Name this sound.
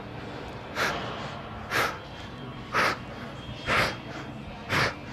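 breathing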